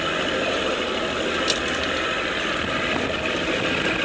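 Outboard motor running steadily at low speed, with an even wash of engine and water noise.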